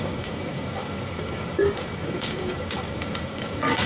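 Stainless steel frying pan holding dry coriander and cumin seeds for dry roasting: a few light scattered clicks, then a sharper knock near the end as a wooden spatula goes into the pan and scrapes the seeds.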